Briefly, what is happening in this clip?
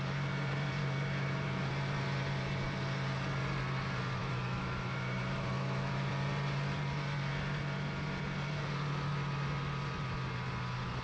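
Snowmobile engine running steadily at trail-cruising speed, heard on board the sled: an even, continuous drone whose pitch wavers only slightly.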